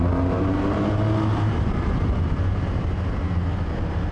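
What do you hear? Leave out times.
BMW GS Adventure's boxer-twin engine running under way through a road tunnel, with wind rush on the microphone.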